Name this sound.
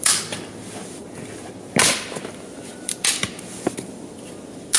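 sticks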